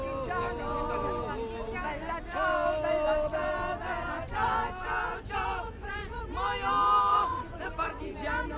Occupy Brussels, Boulevard Baudouin, Bella Ciao
City of Brussels, Belgium, October 2011